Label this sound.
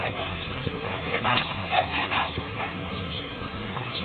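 dog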